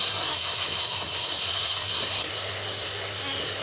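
Cookwell 600 W bullet nutri blender running steadily, its wet grinding blade blending coconut pieces with a little water: a steady motor hum under a high whine. The whine drops slightly in pitch about two and a half seconds in.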